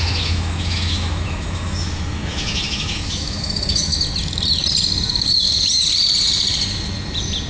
Beyoğlu/Istanbul Province, Turkey - Birds Early morning
Birds and electrical transformer. 2x DPA omni mics, Dat recorder